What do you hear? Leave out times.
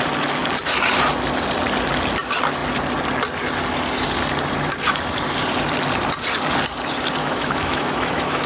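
Chicken pieces frying in masala in a metal kadhai, sizzling as a flat metal spatula stirs them.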